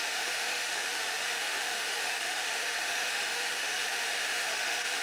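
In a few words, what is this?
hair dryer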